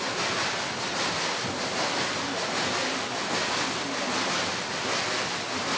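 Steady wind rush over the microphone mixed with the running noise of a narrow-gauge cogwheel train rolling along its rack track, with faint regular clatter under the wind.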